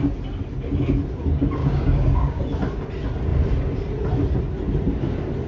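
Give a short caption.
An R68 New York subway car running at speed through a tunnel, heard from inside the car: a loud, steady rumble of wheels on rail with occasional sharp clicks and knocks.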